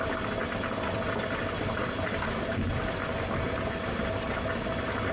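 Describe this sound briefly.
Pot of rhubarb and water simmering on a gas stove: faint, irregular bubbling and crackling over a steady hiss, with a few louder ticks.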